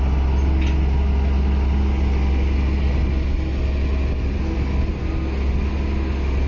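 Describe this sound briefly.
Hydraulic crawler excavator's diesel engine running steadily under load as it swings and dumps soil.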